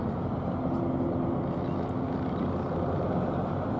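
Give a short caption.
Black Hawk-type helicopter flying past: a steady rotor and engine drone.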